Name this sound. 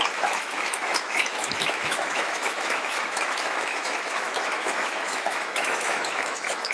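applause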